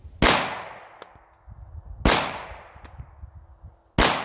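Three pistol shots from a Taurus TH9 9mm, about two seconds apart, each with a decaying echo. The pistol is firing heavy +P handloads and cycles each round.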